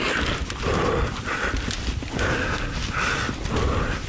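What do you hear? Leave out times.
A mountain-bike rider's heavy, rhythmic panting, picked up close by a chin-mounted camera under a wind cover. It runs over the rattle and knocks of the bike and tyres going over roots and rocks on a fast descent.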